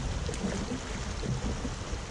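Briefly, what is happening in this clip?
Steady rushing noise of river water flowing over a shallow rocky riffle, with wind buffeting the microphone and adding a low rumble.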